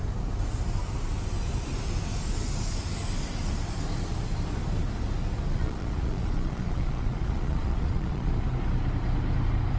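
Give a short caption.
Diesel railcar engine running steadily.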